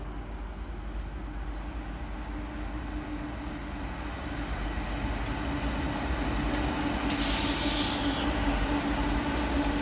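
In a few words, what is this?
freight train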